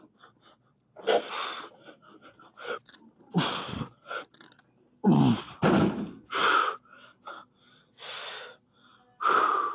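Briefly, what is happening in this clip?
A man breathing hard and forcefully through a set on a leg machine.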